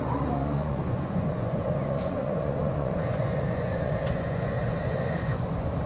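CNC router machining centre running with a steady mechanical noise. It gives a brief knock about two seconds in, then a hiss of compressed air lasting about two seconds from just past midway.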